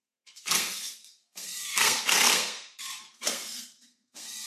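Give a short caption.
Cordless impact driver driving screws into kitchen cabinet units in a string of short bursts.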